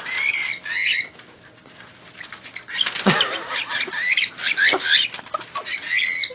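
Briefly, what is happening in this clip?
Cockatiel giving harsh squawking calls in four bursts.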